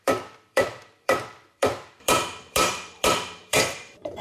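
Hammer tapping on the end of a Honda GX270 engine's crankshaft at the flywheel hub, metal on metal, about two blows a second, eight in all, the later ones somewhat harder, to knock it loose. A lighter clatter follows near the end.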